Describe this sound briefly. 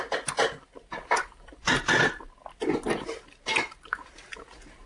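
A person chewing and biting balot (boiled fertilised duck egg) close to the microphone.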